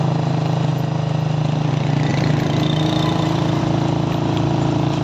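Motorcycle engine running steadily while riding, a constant low hum.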